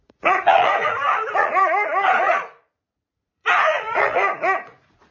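Husky barking and yowling in rapid, pitched yips that rise and fall: a long run of about two seconds, a second run of about a second after a short pause, and one brief call near the end.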